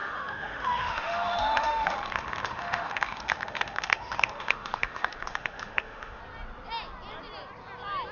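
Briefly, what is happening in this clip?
Emergency-vehicle siren in wail mode.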